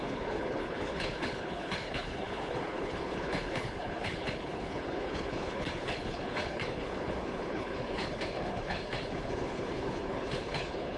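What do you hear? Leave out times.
Passenger coaches of a long train rolling past close by, wheels clattering over rail joints in regular clusters of clicks over a steady rumble.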